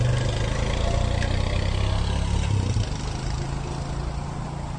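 Steady low mechanical hum, like an idling engine, that drops a little in level about three seconds in.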